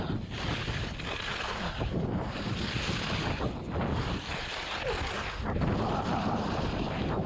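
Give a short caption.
Wind buffeting a skier's camera microphone at racing speed, with skis carving and scraping on packed snow through a series of turns.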